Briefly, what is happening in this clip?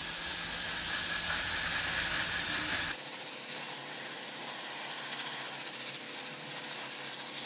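Airbrush compressor humming steadily while the airbrush sprays paint with a hiss.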